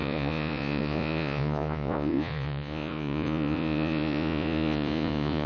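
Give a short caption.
Motorcycle engine running steadily under way.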